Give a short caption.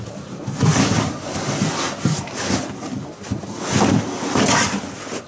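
Rubber scraping and flopping as a tractor tyre is worked by hand and its inner tube and liner are pulled out of it. Irregular rubbing scrapes come with a few sharp knocks.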